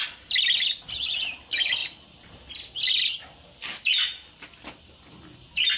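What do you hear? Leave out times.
Pet budgerigars chirping and chattering in short, quick high calls throughout.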